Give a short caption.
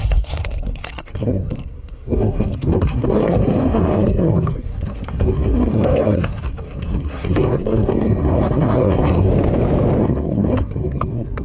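Wind buffeting the microphone of a camera mounted on a hang glider's wing.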